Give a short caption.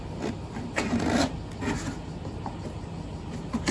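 Cat pawing and scratching inside a cardboard box toy: faint rustling and scraping of cardboard.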